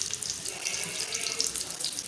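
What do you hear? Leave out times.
Egg-coated potato patties shallow-frying in oil in a pan: a steady sizzle with frequent small crackles and pops.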